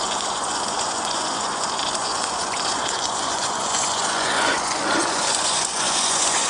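Slices of pork belly sizzling on a small grill over a burning wood-gas camping stove, a steady hiss with a few faint ticks.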